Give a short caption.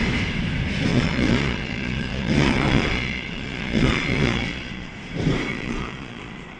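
Freight train of loaded container flatcars rolling past, the wheels clattering over the rail joints in a repeating rhythm.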